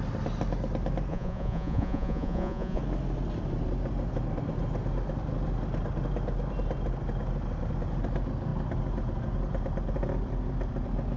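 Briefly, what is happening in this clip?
Several motorcycle engines idling and running at low revs close by, a steady engine sound with no sharp breaks.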